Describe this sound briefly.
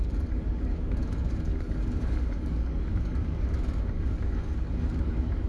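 Airliner cabin noise in flight: a steady low drone of engines and airflow heard from inside the cabin.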